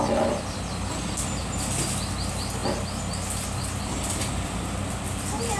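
A bird chirping in quick, high, repeated notes over a steady low hum.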